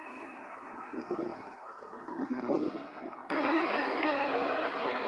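Steady machinery noise, with a few short knocks about one and a half to two and a half seconds in, then jumping abruptly louder about halfway through and holding there.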